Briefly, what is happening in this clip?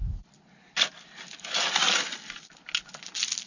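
A steel shovel digging into rocky clay and gravel: a few sharp scrapes and clinks.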